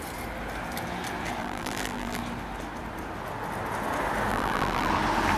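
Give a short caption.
A car passing by.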